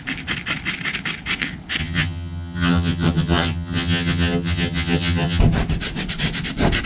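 White pastel stick scraping across a drawing in rapid short strokes, about five a second, then fingertips rubbing and blending the pastel into the surface more densely; it cuts off suddenly near the end.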